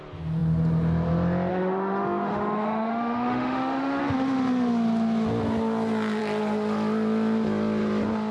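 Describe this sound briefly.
DAREN MK3 Cosworth sports prototype running flat out up a hill climb, its engine revving hard and rising in pitch through each gear.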